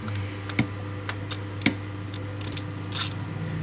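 Irregular sharp metallic clicks and clinks of hand tools on an 18 mm plug as it is loosened and unthreaded from the side of a tractor transmission, with a short scraping rustle about three seconds in, over a steady low hum.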